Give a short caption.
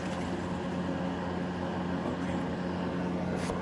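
Sink plumbing making a weird, steady humming noise over a rush of running water.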